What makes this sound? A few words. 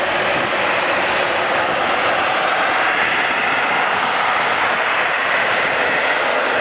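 jet engine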